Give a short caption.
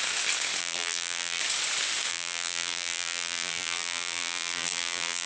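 Steady rain falling on foliage, wet ground and puddles: an even hiss sprinkled with many small drop ticks.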